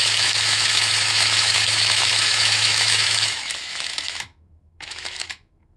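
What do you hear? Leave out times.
3D-printed plastic 20:1 speed reducer running.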